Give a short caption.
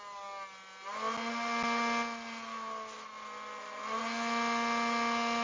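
Homemade bench grinder driven by a 12-volt, 250-watt permanent-magnet DC motor, whining at a steady pitch while a steel knife blade is ground on its stone wheel. The hiss of steel on the stone comes in several passes.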